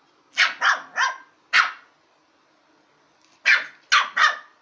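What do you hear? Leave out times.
Lhasa apso puppy barking in play.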